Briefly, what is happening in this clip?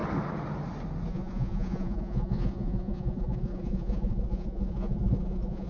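Interior noise of a NefAZ 5299 city bus under way.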